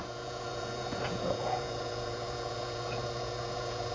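Sherline milling machine's spindle motor running steadily with a constant hum, the cutter not yet in the work, with a few faint clicks.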